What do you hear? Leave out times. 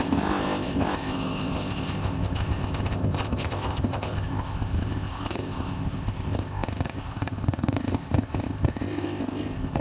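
KTM 450 XC quad's single-cylinder four-stroke engine revving up and down with the throttle under race load.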